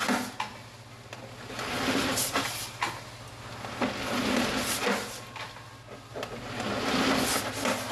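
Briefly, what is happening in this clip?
Sewer inspection camera's push cable being pulled back through the drain line.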